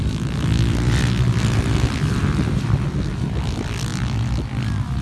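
Underbone motorcycles racing on a dirt flat track, their engines running together as a loud, steady drone.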